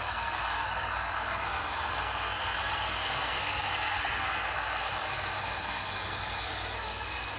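Model diesel locomotive's Soundtraxx Tsunami 2 sound decoder playing a steady diesel engine sound through its small onboard speaker as the train rolls past, over a hiss of room noise.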